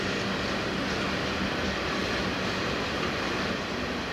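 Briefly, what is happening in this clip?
Coal hopper wagons of a freight train rolling across a railway bridge: a steady rumble of wheels on rail, with a faint clickety-clack.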